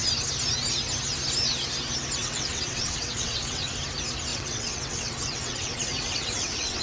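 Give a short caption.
A dense chorus of white-eyes (Zosterops, pleci) chirping and twittering over one another without pause, high-pitched and busy.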